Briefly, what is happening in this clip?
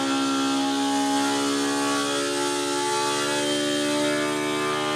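Big-bore Polaris RZR Pro R four-cylinder engine in a wide-open-throttle dyno pull, running on a 3D-printed prototype 68 mm throttle body with a freshly loaded tune. It runs loud and steady under load, its pitch climbing slowly in small steps as engine speed sweeps up toward about 9,000 rpm.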